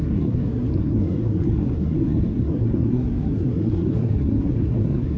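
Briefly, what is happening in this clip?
Steady low rumble of a Boeing 737-700's CFM56-7B engines and airflow heard inside the cabin, with a faint steady hum above it.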